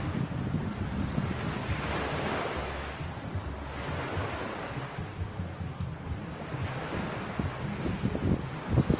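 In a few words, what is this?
ocean waves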